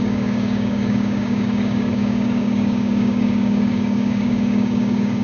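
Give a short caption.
Multiple Choice microwave oven running: a steady low hum with an even rushing noise over it.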